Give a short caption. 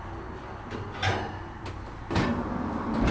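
An oven door being pulled open and a metal baking pan being handled: a series of separate clunks and knocks.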